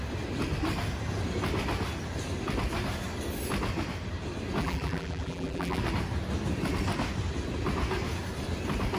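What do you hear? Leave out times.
Freight train of steel coal gondola cars rolling past at trackside, with a steady rumble and the even, repeating clickety-clack of wheels passing over the rail.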